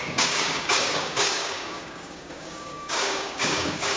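Knocks and thumps of parts being handled and fitted into a soft-serve ice cream machine's freezing cylinder and hopper: several in the first second and a half, a quieter stretch, then two more after about three seconds.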